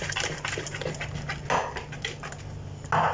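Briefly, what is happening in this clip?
Wire whisk beating a runny egg-and-sugar batter by hand in a plastic bowl: quick irregular light ticks and swishes, with three louder knocks against the bowl.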